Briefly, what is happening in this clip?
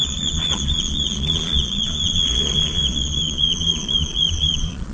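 A bird calling.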